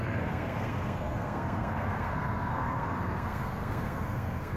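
Steady road traffic noise, with a low rumble and a slight swell near the middle.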